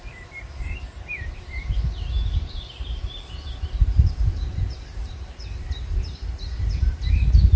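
Small birds chirping and twittering in quick, short calls, over uneven low rumbling gusts of wind on the microphone that grow louder near the end.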